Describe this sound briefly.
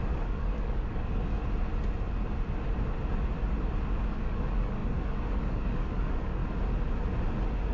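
Steady road noise of a car driving at highway speed: tyre and wind noise over a deep, even rumble.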